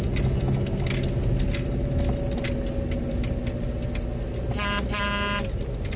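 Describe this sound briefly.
Car running slowly along a rough narrow lane, heard from inside the cabin: steady engine and tyre noise with small rattles and knocks.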